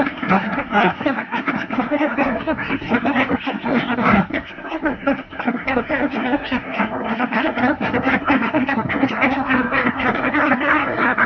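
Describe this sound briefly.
A flock of domestic ducks quacking steadily all together.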